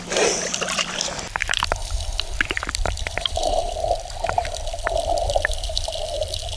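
Water heard through a submerged camera: a muffled low rumble with scattered sharp clicks and ticks, starting about one and a half seconds in after some open-air shoreline sound. It cuts off abruptly near the end.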